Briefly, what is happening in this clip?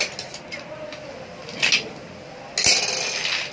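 Small metal screws and rivets clinking in a plastic bag as it is handled, with crinkling of the bag.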